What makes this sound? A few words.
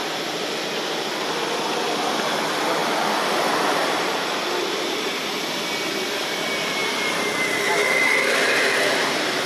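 ambience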